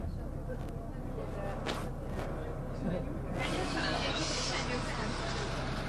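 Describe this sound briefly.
City bus engine running steadily, heard from inside the passenger cabin.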